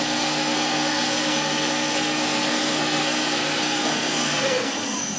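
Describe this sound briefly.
Topper TNL-100A CNC turning center's spindle running at 3,000 RPM with a steady whine.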